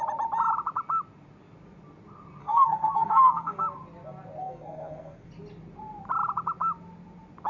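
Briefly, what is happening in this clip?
Crossbred Bangkok zebra dove (perkutut) cooing.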